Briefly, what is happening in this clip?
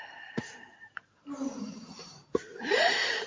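Human voices making wordless sounds.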